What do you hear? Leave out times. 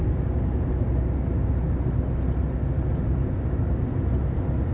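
Steady low drone of road and engine noise heard inside a car cabin at expressway speed.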